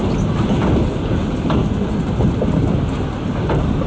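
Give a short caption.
Rumble of a train rolling along a branch line, heard from a coach behind diesel switch engines, with irregular clacks of the wheels over rail joints.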